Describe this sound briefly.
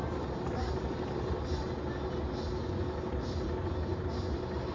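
Steady low rumble inside a car's cabin while it idles in stopped traffic, with muffled voices from outside and scattered light clicks.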